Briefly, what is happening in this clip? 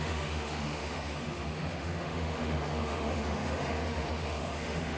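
Racing motorcycles at speed on a circuit, several engines at high revs blending into one steady drone.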